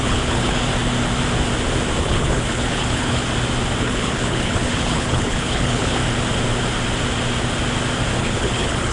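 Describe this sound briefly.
Airflow rushing over the onboard camera of an electric radio-controlled Tiger Moth biplane in flight, with the steady hum of its electric motor and propeller.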